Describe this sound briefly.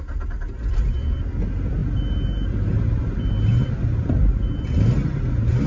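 A 1999 Nissan Frontier pickup heard from inside the cab.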